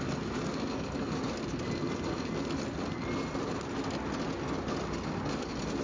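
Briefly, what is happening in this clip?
Steady engine and road noise of a motor scooter being ridden through city streets, with wind noise on the microphone.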